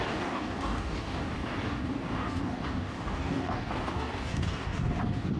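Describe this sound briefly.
Bogie hopper wagons of a freight train rolling slowly past, their wheels rumbling and clattering over the rail joints.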